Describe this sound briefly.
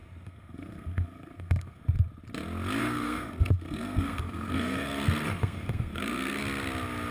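Dirt bike engine revving up and down over and over as the throttle is worked along the trail, heard from a helmet-mounted camera. Many short knocks and rattles from the bike over bumps, with a constant rushing hiss.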